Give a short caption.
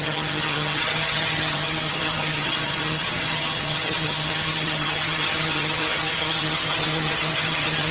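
Multirotor drone hovering, its propellers giving a steady, evenly pitched buzzing hum.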